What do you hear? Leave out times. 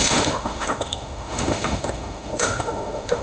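Hand work on the plastic intake manifold and injector wiring of a VW/Audi 2.0T TSI engine while it is being seated: scattered clicks and rustling of plastic parts.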